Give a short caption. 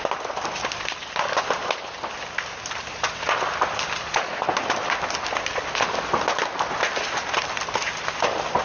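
Burning timber-framed building crackling and popping: many sharp irregular cracks over a steady rushing noise.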